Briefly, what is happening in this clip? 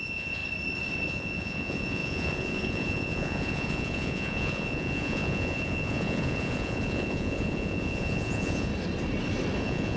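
Freight cars rolling past close by: a steady rumble with wheel clatter.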